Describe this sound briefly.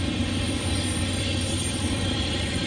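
HO scale model freight train passing: the steady diesel engine sound of the lead BNSF GE locomotives, with covered hopper cars rolling along the track.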